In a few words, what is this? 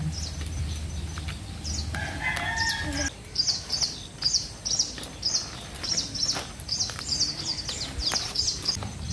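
rooster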